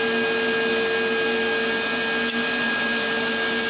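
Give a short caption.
DeWalt router on an X-Carve CNC machine running steadily with a high whine as it mills a walnut tray blank, together with the even rush of the dust-collection vacuum pulling through the dust hood.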